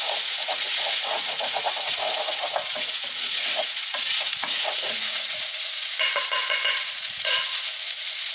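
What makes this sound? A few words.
frying food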